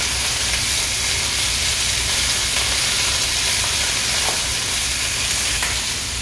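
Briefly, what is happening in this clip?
Sausages sizzling steadily in a hot frying pan, with a few light clicks against the pan.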